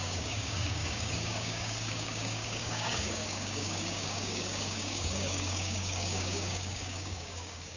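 Water splashing and trickling steadily over the stones of a small garden-pond waterfall, with a low steady hum underneath.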